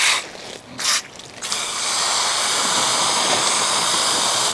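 Garden hose spray nozzle squeezed in two short bursts, then held open for a steady hiss of spray lasting about three seconds, rinsing a freshly gutted gar on a plastic table.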